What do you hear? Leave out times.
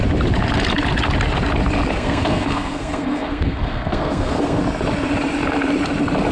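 Wind buffeting the microphone and a mountain bike's tyres rumbling over a stony dirt singletrack on a descent, with a steady hum underneath.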